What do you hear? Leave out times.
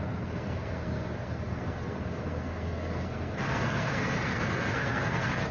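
Pickup truck engine running as it is driven and pulls up.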